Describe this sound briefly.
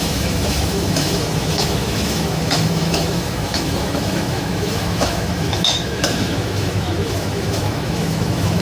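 A steel spoon stirs and scrapes potato pieces with peanuts and curry leaves in a steel kadhai, clinking sharply and irregularly against the pan.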